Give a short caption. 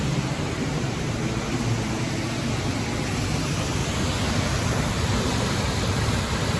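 Mountain creek water rushing, a steady dense hiss.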